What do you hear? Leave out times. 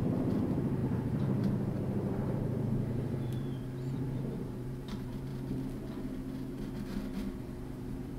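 A helicopter passing outside.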